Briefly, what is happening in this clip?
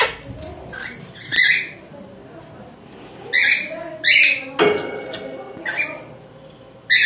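African grey parrots squawking.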